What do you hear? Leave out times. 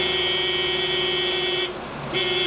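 Car engine and road noise heard from inside the cabin, steady throughout.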